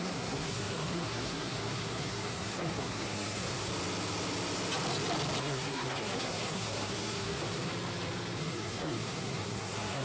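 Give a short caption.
Komatsu hydraulic excavator's diesel engine running steadily under load as its bucket works a pile of broken wall stones.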